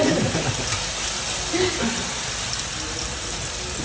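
Steady hiss of food frying in hot oil in a pan.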